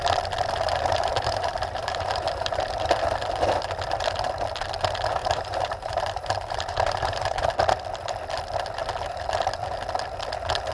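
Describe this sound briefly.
A Trek Top Fuel 9.8 full-suspension mountain bike coasts down a gravel road. Its rear freehub ratchets in a steady buzz, over the rumble of the tyres and small knocks and rattles from the loose stones.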